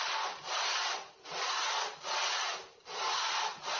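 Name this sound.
sanding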